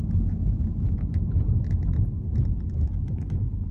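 Car driving slowly, heard from inside the cabin: a steady low rumble of engine and tyres on the road, with scattered faint clicks.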